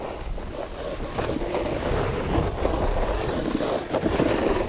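Snowboard sliding and scraping down over wet, slushy snow, a steady rough hiss that swells and eases with the turns, with wind rumble on the microphone underneath.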